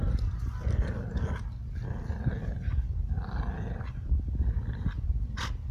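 Dogs growling in play, in repeated rough growls of half a second to a second each over a low rumble, with one short sharp high yip about five and a half seconds in.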